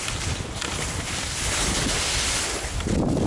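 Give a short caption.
Skis hissing and scraping over snow through a run of turns, with wind rushing over the microphone.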